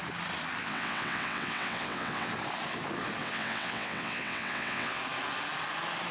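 Renault Clio rally car's engine running hard as it approaches, loud and steady, under a thick wash of tyre and gravel noise from the muddy road surface.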